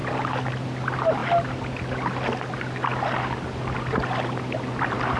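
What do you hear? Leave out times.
Double-bladed kayak paddle strokes.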